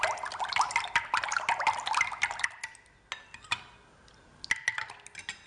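Metal ladle stirring a milk-and-egg mixture in a bowl: quick liquid sloshing with the ladle clinking against the bowl. The stirring stops about two and a half seconds in, leaving a few light taps.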